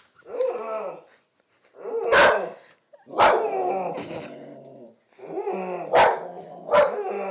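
A dog alarm-barking: drawn-out, wavering yowls, then four sharp, loud barks, each trailing into a yowl.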